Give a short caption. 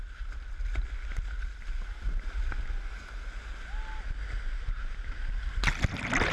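Fast floodwater rushing around a kayak, with a deep rumble on the mic, growing louder as the boat moves downriver.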